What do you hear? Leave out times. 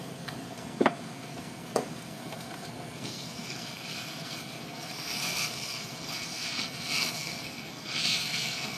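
Nail file rasping on acrylic nails in short, irregular strokes over a steady background hum.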